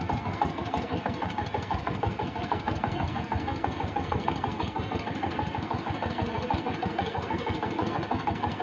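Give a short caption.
Single-cylinder diesel engine of a công nông farm tractor running steadily at idle, a rapid, even chugging.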